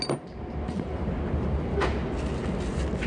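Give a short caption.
Echo of a 9mm pistol shot dying away in an indoor range.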